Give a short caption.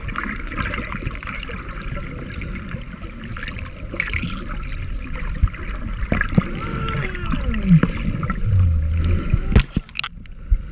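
Water sloshing and gurgling, heard with the microphone underwater as swimmers kick with fins, with a few sharp knocks.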